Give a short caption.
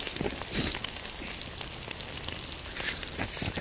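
Campfire crackling and sizzling: scattered sharp pops over a steady hiss.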